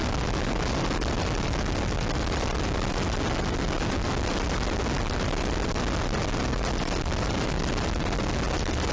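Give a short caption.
Biplane in cruise flight: its engine and the slipstream make a steady, very loud noise with no change in pitch, heard from a camera on the wing struts, with wind buffeting the microphone.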